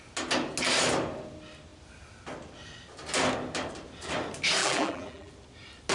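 Cordless driver with a quarter-inch nut-driver bit spinning out sheet-metal screws from a dryer's cabinet panel, in several short bursts: one about half a second in, then a cluster of bursts between three and four and a half seconds in.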